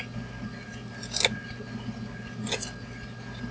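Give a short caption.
A handful of short, faint scissor snips and clicks as scissors work into the fur of a plush singing dog toy, over a steady faint hum.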